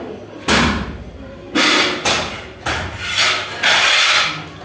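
A sharp thud about a second in, followed by a string of short rough household knocking and handling noises, the loudest near the end.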